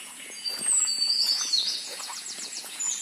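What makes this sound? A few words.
footsteps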